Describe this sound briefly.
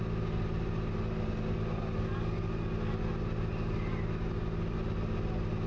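A loud, steady mechanical hum of running engines or motors, with several low steady tones that do not change.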